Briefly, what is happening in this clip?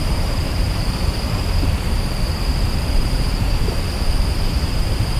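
Steady high-pitched drone of insects in the plantation, one constant tone, over a low rumble of wind on the microphone.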